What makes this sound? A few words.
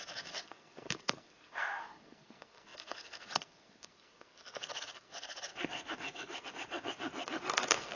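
hand saw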